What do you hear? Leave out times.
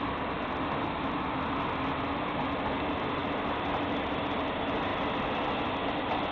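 Diesel multiple unit pulling out of the station and accelerating past: its engine running and wheels rolling on the rails grow louder as the cars go by close, with scattered clicks and knocks from the wheels.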